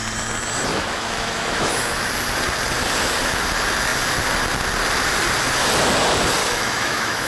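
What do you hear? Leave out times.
RC model airplane's motor and propeller running, heard through the plane's onboard camera, with a steady low drone and a loud rush of air.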